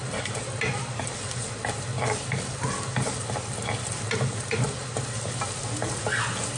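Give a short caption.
Minced garlic and ginger frying in oil in a nonstick pan, stirred with a wooden spatula.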